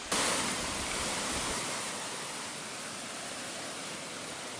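Steady rushing hiss of running water that starts abruptly about a third of a second in, loudest at first and then settling slightly.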